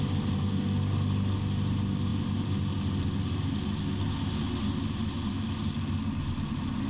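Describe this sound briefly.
Rans S7 light aircraft's engine and propeller running steadily with wind rushing past, throttled back for landing.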